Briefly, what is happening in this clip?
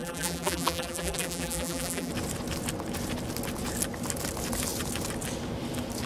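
Guinea pigs chewing hay close to the microphone: a dense run of small crisp crunches and rustles of dry hay strands, over a faint steady low hum.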